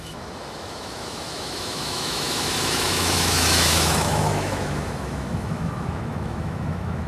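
Road traffic: a vehicle passes with a rising and falling whoosh that peaks about three and a half seconds in, followed by a steady low engine rumble as a car slows and pulls up.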